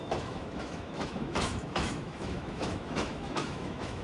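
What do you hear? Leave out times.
Heritage passenger carriage running along the track behind a steam train: a steady rumble.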